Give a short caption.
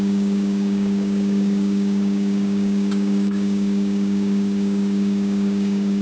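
Steady electrical hum from the floodlights' magnetic high pressure sodium ballasts as the two discharge lamps warm up. It is a deep drone with a few overtones above it, and a few faint clicks come through during it.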